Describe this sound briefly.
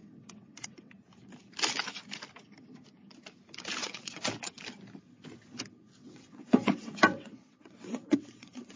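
Small plastic parts and thin cables being handled over a crinkly plastic bag: a steady run of small clicks and rustles.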